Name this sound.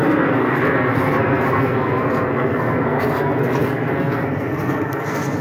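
vehicle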